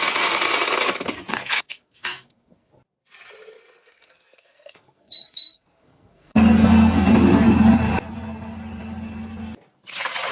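Dried grains pouring out of a wall-mounted grain dispenser for about two seconds. Later a single beep from a touch control panel, then an electric soymilk maker's motor running for about three seconds, loud at first and then quieter.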